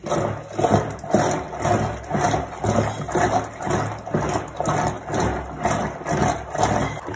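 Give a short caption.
Curds churned by hand in a clay pot with a rope-spun wooden churning stick.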